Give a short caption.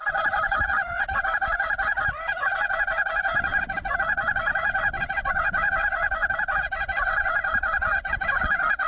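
A flock of geese honking continuously, many calls overlapping.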